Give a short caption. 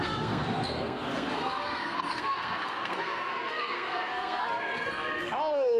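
Basketball being dribbled on a hardwood gym floor during a game, under a steady mix of players' and spectators' voices.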